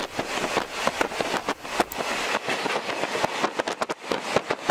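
Wheels of a moving 50-series passenger coach clattering over rail joints and points, a dense, irregular run of clicks and knocks heard from inside the coach. A freight train passing alongside adds a low rumble that drops away about two seconds in.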